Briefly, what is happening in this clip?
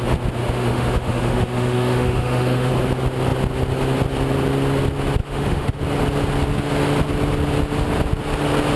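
Motorcycle engine running at a steady cruise, its pitch drifting slightly up and down, under heavy, constant wind noise on the microphone.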